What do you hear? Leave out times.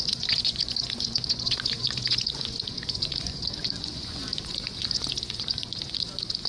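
Rounds of yeast dough deep-frying in a pan of hot oil, a steady sizzle thick with fast, irregular crackling and spitting.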